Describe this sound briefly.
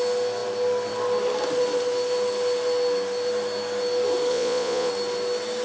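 Helix Turbo upright vacuum cleaner running while it is pushed across carpet, its motor holding one steady pitch over a hiss of rushing air.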